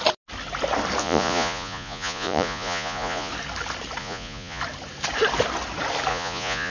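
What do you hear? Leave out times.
Water trickling.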